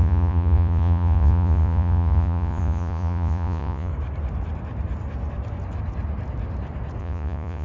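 Outdoor ambience with a steady low rumble and a few short high bird chirps, most clearly about two and a half seconds in.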